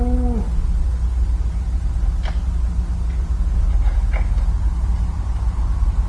cat on heat
cats on heat at night